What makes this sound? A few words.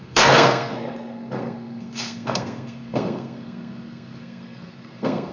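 revolver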